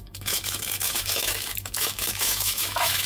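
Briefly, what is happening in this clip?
Clear plastic wrappers around small plastic macaron containers crinkling and crackling as they are handled and gathered up by hand, an irregular run of crackles.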